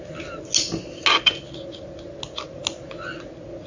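Small metal weights and a small hand tool being worked at by hand: a string of light, irregular clicks and scrapes, the sharpest about three-quarters of a second in, over a faint steady hum.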